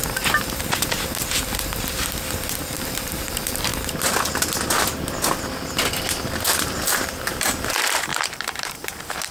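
Wood fire of split firewood crackling in a fire pit, with sharp, irregular pops and snaps that come thicker near the end.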